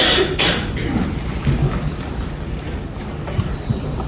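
Two quick coughs in quick succession at the start, then quiet room noise with faint scattered small sounds.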